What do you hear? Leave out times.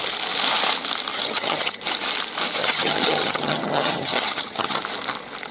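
Plastic packaging being unwrapped by hand.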